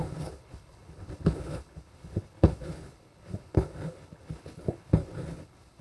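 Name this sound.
embroidery needle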